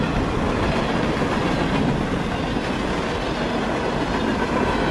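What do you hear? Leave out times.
Cars of a passing freight train rolling by close to the track: a steady loud rumble of steel wheels on rail.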